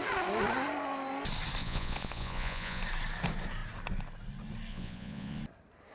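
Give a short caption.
Drift car engines revving hard, rising and falling again and again as the cars slide, with tyre squeal. The sound cuts abruptly between several passes.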